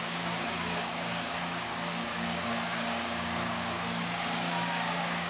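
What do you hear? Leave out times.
Kiddie rocket ride's central drive motor running with a steady low hum and a hiss of machinery as the cars circle.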